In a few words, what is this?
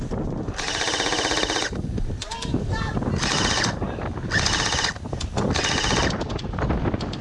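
gel blaster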